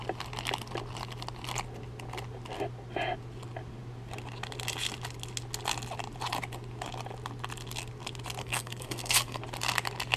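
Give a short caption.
Foil wrapper of a baseball card pack crinkling and tearing as it is opened, with cards rustling in the hands.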